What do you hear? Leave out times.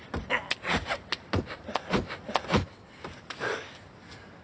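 Men laughing hard in quick breathy bursts.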